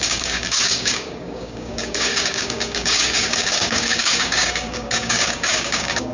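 Rapid clicking, rustling and light clatter from handling a handheld sprayer and its fittings in a polystyrene packing box. It comes in two spells, with a short pause about a second in.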